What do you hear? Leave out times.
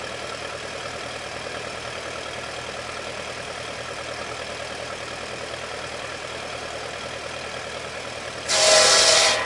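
PTO-driven circular saw bench run off a grey Ferguson tractor, the blade spinning steadily with the tractor engine running.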